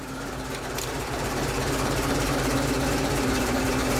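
Vintage Dodge car engine running steadily at idle, growing gradually louder. It has just been restarted on old fuel after standing unused for a long time, and its owner reckons it doesn't sound too bad.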